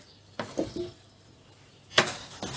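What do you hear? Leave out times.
Raw potato wedges tipped from a bowl with a wooden spoon, dropping and knocking into a black enamel roasting pan in scattered knocks.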